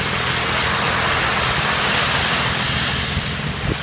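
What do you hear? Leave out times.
A distant engine drones steadily across the water, mixed with the wash of waves and wind buffeting the microphone.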